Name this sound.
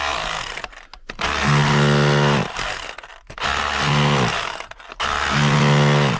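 drill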